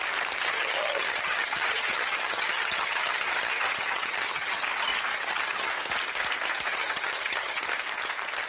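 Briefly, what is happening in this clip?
Studio audience applauding.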